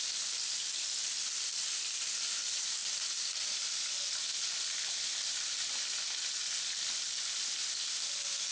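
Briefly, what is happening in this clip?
Chopped mixed vegetables sizzling as they fry in hot oil in a pan, with a few faint knocks.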